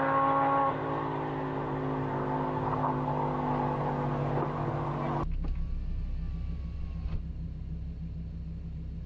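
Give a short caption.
Lamborghini Huracán LP610-4's naturally aspirated V10 idling.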